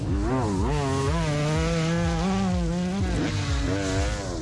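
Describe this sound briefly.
Motocross bikes racing, their engines revving up and down in pitch, with a steady low rumble underneath.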